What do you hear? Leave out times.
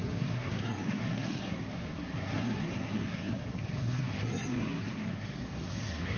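Performance car engines running loud and steady at close range.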